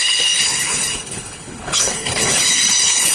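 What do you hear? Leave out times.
Excursion coaches' steel wheels squealing as the train is pushed slowly past by a backing steam locomotive, several shrill high tones at once over the rolling rumble.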